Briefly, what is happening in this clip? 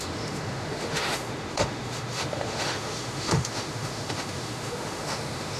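Gözleme frying in a nonstick pan with a faint steady crackle, broken by a few sharp clicks of a slotted plastic spatula against the pan as one half is lifted and set back.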